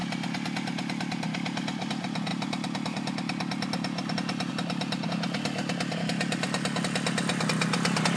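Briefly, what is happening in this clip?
Romet Ogar 205 moped's 50 cc single-cylinder two-stroke engine idling steadily.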